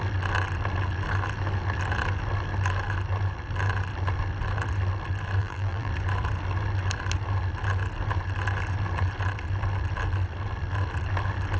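Steady wind rush and tyre-on-road rumble on a camera mounted on a moving road bike.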